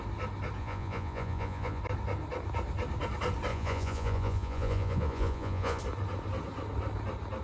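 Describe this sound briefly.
Labrador retriever panting with its tongue out, a quick, even breathing rhythm.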